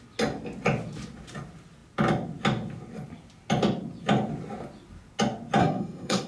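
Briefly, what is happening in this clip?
Ratchet wrench clicking in short runs of strokes with brief pauses between, tightening a part of a coilover shock back up.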